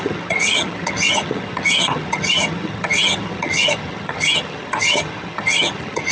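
Steel knife blade swiped down the fine white ceramic rods of a Spyderco Sharpmaker, alternating sides, each stroke a short scraping hiss, about two a second, with two sharper clicks among them. These are touch-up honing strokes that put a fine edge on the blade.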